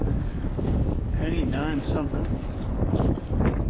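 Strong wind buffeting the microphone, with a sand scoop digging into wet sand in short scrapes and knocks. A brief wavering, pitched sound rises and falls about one and a half seconds in.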